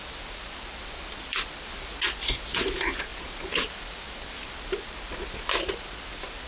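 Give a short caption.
Glossy paper leaflet being folded and handled.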